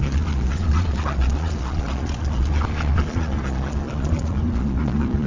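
A dog panting close by, with scattered light crackles of wood chips underfoot.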